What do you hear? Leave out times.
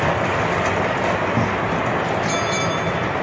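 Model trains running on a model railway layout: a steady running rumble over the track, with several short, high metallic clinks scattered through it.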